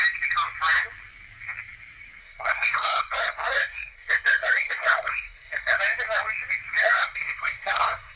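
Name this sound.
voice recorder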